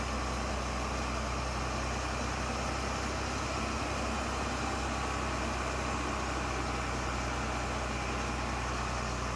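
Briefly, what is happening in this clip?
Heavy earthmoving machine's diesel engine running steadily with a deep hum.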